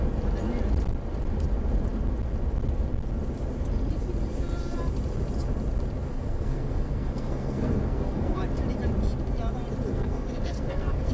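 Steady low rumble of a car's engine and tyres on the road, heard from inside the cabin while driving, with faint voices in the background.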